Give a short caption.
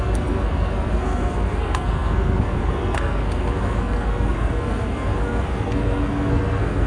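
Diesel freight locomotives approaching from a distance: a low, steady engine rumble that slowly grows louder.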